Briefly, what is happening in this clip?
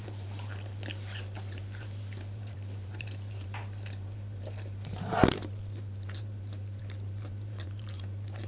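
Close-up mouth sounds of someone chewing toast with ham, cheese and salad.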